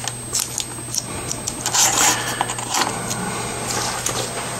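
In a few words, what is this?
hand handling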